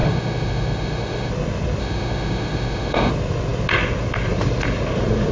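Snooker balls: a faint tap of the cue on the cue ball just after the start. About three seconds later comes a sharp ball-on-ball click as the cue ball runs into the pack of reds, and then three lighter clicks as the balls knock together over the next two seconds.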